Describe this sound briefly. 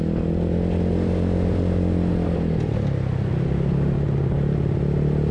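Bored-up Yamaha Mio Soul scooter's single-cylinder engine running under way, with wind on the microphone.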